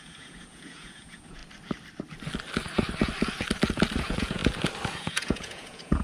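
Close movement noise of an angler wading through shallow marsh water and mud: irregular knocks, squelches and sloshing that start about one and a half seconds in and grow louder, with two heavy thumps near the end.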